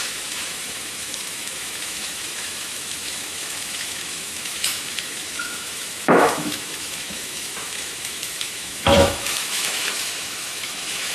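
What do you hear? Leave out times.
Egg for dashimaki tamago sizzling in a square tamagoyaki pan over a gas flame.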